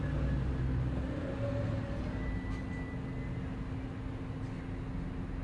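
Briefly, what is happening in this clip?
Steady low mechanical rumble with a constant hum running underneath.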